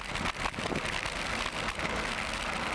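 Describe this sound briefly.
Steady rushing noise of a bicycle ride along a city street with car traffic, with a few sharp knocks here and there.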